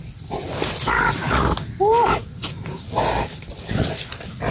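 A caught wild hog, held down on the ground, gives harsh grunts in several bursts as it struggles, the loudest about a second in, with one short high cry that rises and falls about two seconds in.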